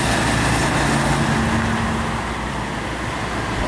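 Road traffic noise on a street, with a motor vehicle's low engine hum that fades over the first couple of seconds.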